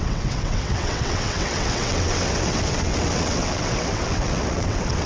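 Ocean surf washing and breaking against jetty rocks, a wave surging louder about halfway through, with wind buffeting the microphone.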